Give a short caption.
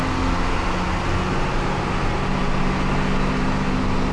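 Intercity bus at highway speed: steady engine drone and road noise, heard from on board.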